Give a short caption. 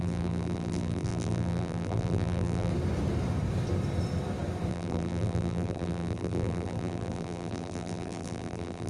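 Steady engine and road rumble heard inside the cabin of a moving Metrolink feeder bus.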